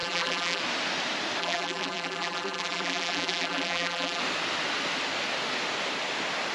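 Waterfall at Kaaterskill Falls: a steady, even rush of falling water.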